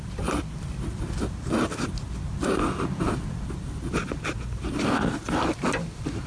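Scattered small clicks, knocks and scrapes of a long wrench working a tight 10 mm bolt, with the loudest knock about four and a half seconds in.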